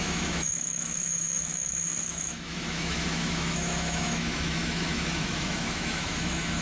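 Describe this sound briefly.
CNC lathe fed by an automatic bar feeder, running while it turns brass bar stock: a steady machine drone with hiss.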